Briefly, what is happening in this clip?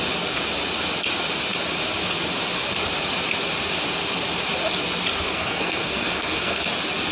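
Eating by hand: irregular small clicks and smacks from chewing and from fingers tearing paratha and scooping curry off a plate, over a steady hiss.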